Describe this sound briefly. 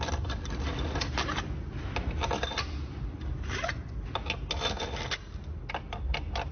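New steel cylinder head bolts and their washers clicking and clinking irregularly as they are handled and dropped into the bolt holes of the cylinder head. A steady high insect drone runs behind.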